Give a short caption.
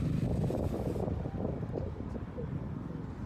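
Road traffic passing close by.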